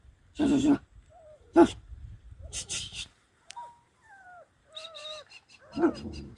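A dog giving single short barks, about a half, one and a half and six seconds in, with short falling whine-like calls between them.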